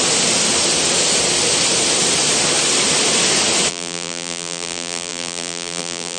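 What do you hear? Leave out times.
A waterfall about 20 metres high pouring into its pool: a steady, unbroken hissing rush of falling water.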